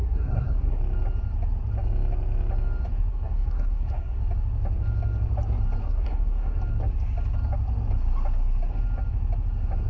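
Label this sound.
reversing alarm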